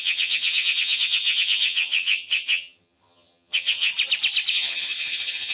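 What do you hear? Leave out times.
Caged cililin (crested jay) and kapas tembak bulbul calling.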